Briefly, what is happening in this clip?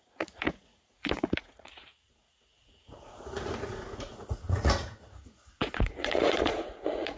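Dishwasher racks and the dishes in them being handled.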